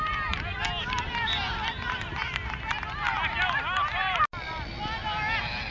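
Many overlapping voices shouting and calling over a match, with a brief break in the sound partway through.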